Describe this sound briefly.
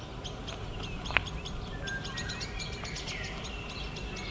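Several songbirds singing and chirping in rapid high trills over a steady low background noise.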